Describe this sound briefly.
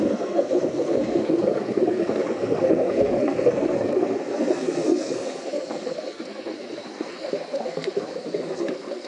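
Scuba diver's breathing heard underwater.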